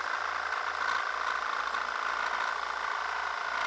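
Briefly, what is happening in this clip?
Electric drill driving a reciprocating jigsaw adapter, its blade sawing through a thin metal sheet: a steady, loud motor whine with the rattle of the blade chattering against the metal.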